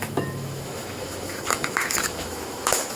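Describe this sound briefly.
Hand-twisted pepper grinder crushing peppercorns.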